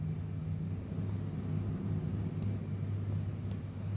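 A steady low hum under faint background noise, with no speech.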